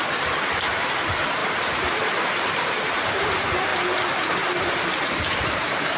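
Steady rain falling onto standing floodwater, an even hiss of drops hitting the water's surface, with one sharper drop tick about half a second in.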